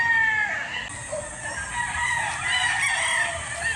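A gamecock crowing: one long call about a second long at the start that drops in pitch at its end, followed by fainter calls from other fowl.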